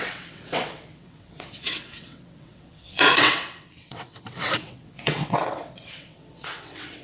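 Scattered knocks, taps and rustling from things being handled on a table close to the microphone, with one loud double knock about two and a half seconds in.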